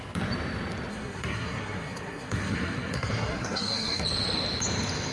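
A basketball bouncing on a wooden court, a few sharp bounces about a second apart, with short sneaker squeaks on the floor.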